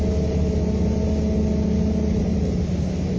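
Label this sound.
bus engine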